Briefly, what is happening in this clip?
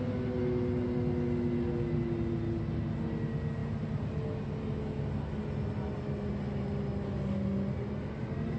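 NefAZ 5299 city bus heard from inside the passenger cabin while driving: the engine and drivetrain run steadily with a low rumble, their pitch gliding up and down as the bus speeds up and slows.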